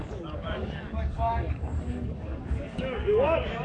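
Distant voices of players and spectators calling out and chattering, one voice louder about three seconds in, with a single sharp pop right at the start.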